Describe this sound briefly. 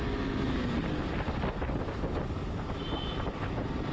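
Motorcycle engine under way.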